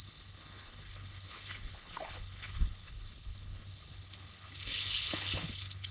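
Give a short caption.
Steady high-pitched insect chorus over a low rumble.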